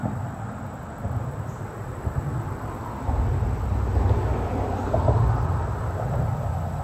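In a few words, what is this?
insects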